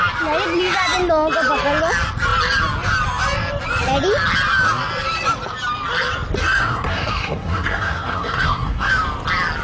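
A flock of geese honking, many short calls overlapping without a break.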